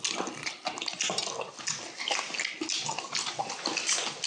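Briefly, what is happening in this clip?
Close-miked eating sounds of braised yellow croaker: wet chewing, sucking and lip smacking, with small irregular clicks of chopsticks.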